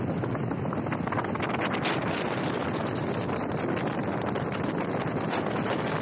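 Steady road and wind noise inside a moving car at highway speed, with wind buffeting the microphone and crackling.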